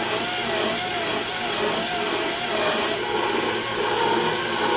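DeWalt cordless drill running slowly in low gear, turning a two-flute tap into the end hole of an aluminium T-slot extrusion. The motor's whine wavers gently in pitch, then settles on a higher tone about three and a half seconds in.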